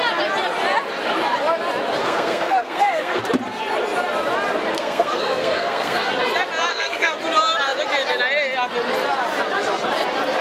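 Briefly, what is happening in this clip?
Crowd chatter: many people talking at once, overlapping voices with no single clear speaker.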